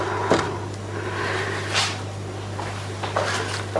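A few faint knocks and a short scrape as a stick is set under the edge of a canvas on a worktable, over a steady low hum.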